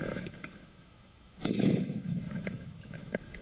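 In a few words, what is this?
gunshot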